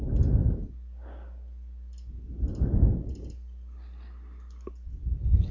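Computer mouse clicks while working a CAD program, over a steady low hum from the recording, with three short muffled rushes of low noise about two and a half seconds apart.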